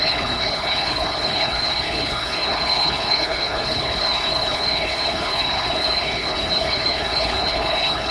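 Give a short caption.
Vintage Armstrong gas furnace running with its panel off: the inducer motor whines steadily with a high tone while the gas burner fires.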